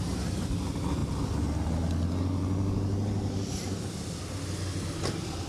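A vehicle engine running at a steady idle with no revving. It eases off slightly about three and a half seconds in, and a single sharp click sounds about five seconds in.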